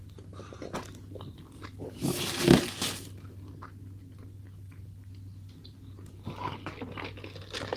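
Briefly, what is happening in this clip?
Close-miked chewing and biting of McDonald's sandwiches.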